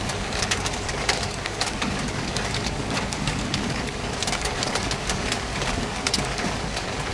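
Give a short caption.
Heavy rain pelting a car's roof and windshield, a dense steady hiss dotted with many sharp ticks of individual hits, over the low hum of the moving car.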